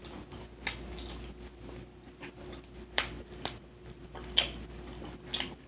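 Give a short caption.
A man chewing a mouthful of grilled-pork larb with sticky rice and raw vegetables.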